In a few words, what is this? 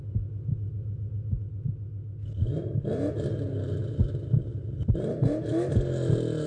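car exhaust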